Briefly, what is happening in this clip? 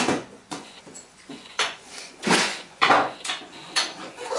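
Irregular taps, knocks and clicks as a toddler's hands bang on and fiddle with the plastic front of an LG front-loading washing machine.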